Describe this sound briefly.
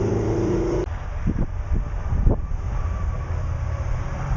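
Oshkosh M1070 HET tractor's Detroit Diesel two-stroke V8 running heavily as the truck drives, its pitch rising and falling as it pulls.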